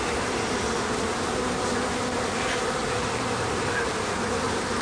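Many honey bees from a nuc being installed into a hive, humming steadily in a low, even drone.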